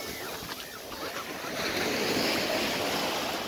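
Surf washing onto a sandy beach, the wash swelling about two seconds in.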